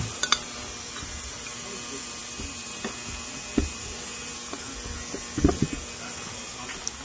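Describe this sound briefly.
Light, scattered clicks and knocks of hands and tools handling the outboard's metal parts, over a steady hiss and faint hum.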